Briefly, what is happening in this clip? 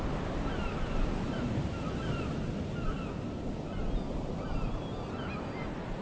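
Steady rush of surf and wind on a beach.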